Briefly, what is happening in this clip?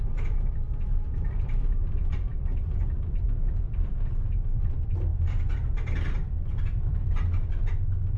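Bus running in city traffic, heard from inside at the front: a steady low engine and road rumble with frequent rattles and creaks from the body and fittings.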